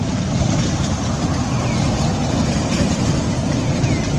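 Steady rumbling noise, strongest low down, with a few faint high chirps that fall in pitch.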